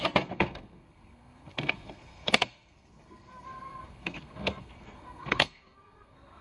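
Metal legs of a white plastic folding table being unfolded and clicked into place: a series of sharp clacks and rattles, loudest about two seconds in.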